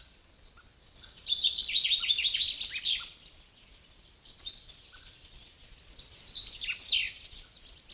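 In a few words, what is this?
songbird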